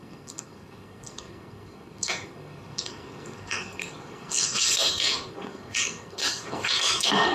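Wet eating noises: smacking and clicking mouth sounds of people chewing soft fufu with okra soup, sparse at first and coming thick and fast from about halfway through.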